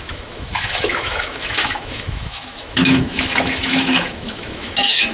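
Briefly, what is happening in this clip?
Dishes and cooking utensils being handled: a string of separate clinks, knocks and scrapes.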